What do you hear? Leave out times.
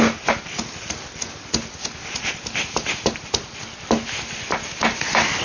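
Oil-bonded foundry sand being rammed into a steel molding flask with a wooden rammer: a series of sharp, uneven knocks with the crunch and rustle of packed sand, over a steady background buzz whose source is unknown.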